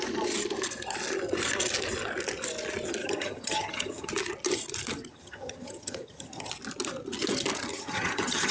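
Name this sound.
toy wheels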